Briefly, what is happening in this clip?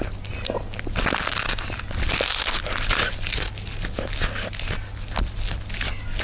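A cat biting and chewing a dried fish, making a steady run of small crisp crunches.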